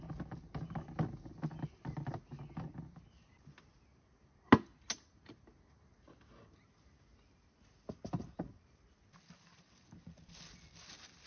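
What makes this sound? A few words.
food handling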